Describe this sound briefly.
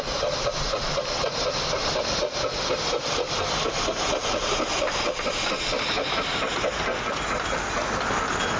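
A Romney, Hythe & Dymchurch Railway 15-inch-gauge steam locomotive approaches hauling its train, its exhaust beating in a regular rhythm that grows louder as it nears.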